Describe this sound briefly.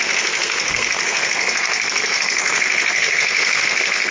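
Small electric motor of a miniature toy water pump running steadily at high speed, a continuous mechanical buzz.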